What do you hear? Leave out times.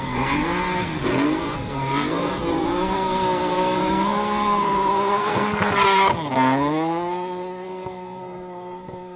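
BMW E36 rally car engine revving hard on a gravel stage, its pitch swooping up and down through gear changes before holding high.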